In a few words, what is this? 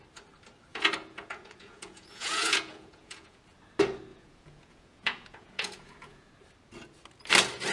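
drill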